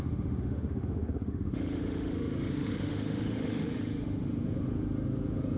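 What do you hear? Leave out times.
Quad ATV engine running while riding, mixed with the engines of small dirt bikes just ahead.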